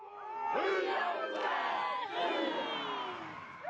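A large group of voices shouting and calling out together, as in a haka performed by the mourners. It swells over the first second, stays loud, and eases off near the end.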